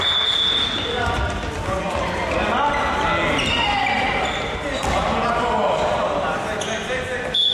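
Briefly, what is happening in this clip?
Handball game in a large sports hall: players shouting to each other while the ball bounces on the court.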